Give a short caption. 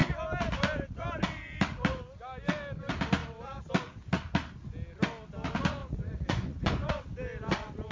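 A military field drum beating a steady marching cadence, sharp rapid strokes, with voices talking in the background.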